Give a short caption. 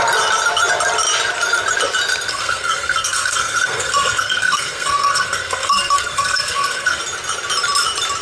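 A pack of Porcelaine hounds baying in chorus as they trail a hare, many voices overlapping.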